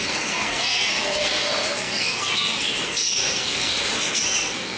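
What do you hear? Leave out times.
Canaries chirping: many short high notes overlapping over a steady hiss.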